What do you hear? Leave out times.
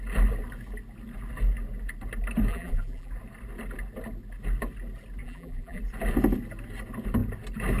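Small motorboat rocking on choppy water: irregular slaps and knocks of waves against the hull over a low, uneven wind rumble on the microphone.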